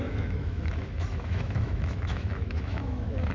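Large-hall background of indistinct voices and a steady low hum, with scattered soft shuffles and taps of feet in foot protectors on a foam karate mat.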